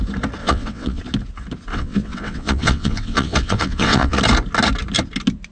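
Quick runs of small metallic clicks and rattles from an 8mm socket wrench working a stereo mounting bolt loose in a car's centre console.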